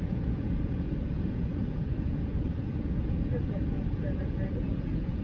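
Steady low rumble of a vehicle moving slowly along a dirt road, heard from inside the cab, with faint voices in the background.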